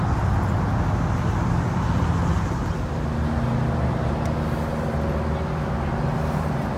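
Steady low rumble of road traffic, with a steady engine hum joining about two and a half seconds in.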